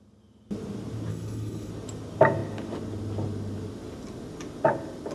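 A few sharp metallic clicks and knocks from parts being handled at a tractor's fan drive, the loudest about two and a half seconds in and two more near the end, over a steady low hum that starts suddenly about a second in.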